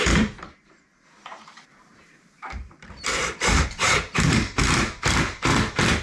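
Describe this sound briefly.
Cordless drill driving screws through a black iron pipe shelf flange into the wall.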